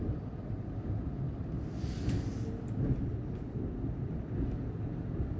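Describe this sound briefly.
Cabin sound of a Siemens Nexas electric suburban train running: a steady low rumble throughout.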